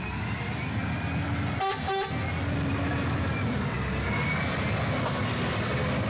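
Shantui wheel loader's diesel engine running hard under load, its pitch sliding up and down as it works. A vehicle horn gives two short toots a little over one and a half seconds in.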